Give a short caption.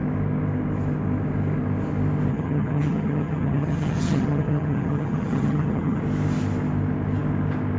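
Steady electric hum of an aquarium pump, an unchanging buzz made of several fixed tones.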